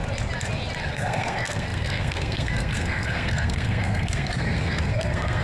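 Softball players slapping hands in a post-game handshake line: a quick, irregular string of sharp hand slaps, with voices chattering underneath.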